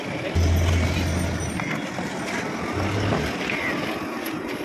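Steady low background rumble with a low hum that swells twice, and a few faint clicks.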